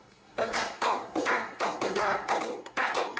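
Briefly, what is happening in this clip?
Hand clapping: two slow claps.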